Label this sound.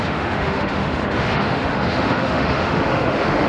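airliner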